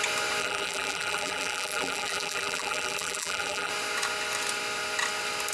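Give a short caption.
Hand tools at work fitting an iron strap hinge to a wooden lid: scattered, irregular clicks, taps and light knocks of a screwdriver, awl and hand brace on the hinge and wood. A steady hum runs underneath.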